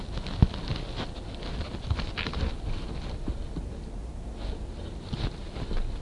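Raccoon handling a trail camera right at the lens: its fur rubs and scrapes over the housing while its paws tap and scratch at it. The sound is irregular rustling and scratching with scattered knocks, sharp ones right at the start and about half a second in.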